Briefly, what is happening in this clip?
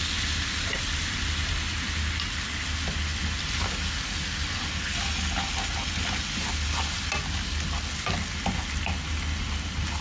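Creamy mushroom mixture sizzling in a nonstick frying pan while a spatula stirs and scrapes through it.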